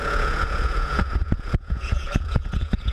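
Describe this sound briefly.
Go-kart engine running at speed under the driver.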